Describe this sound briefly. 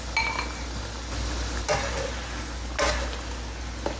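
Wooden spatula knocking and scraping against a nonstick wok as chicken feet curry is stirred.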